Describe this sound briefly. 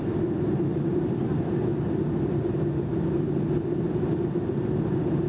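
Steady cabin noise of a Boeing 757-200 in flight, heard inside the cabin at a window seat: the even rush of air and engines, with a steady low hum.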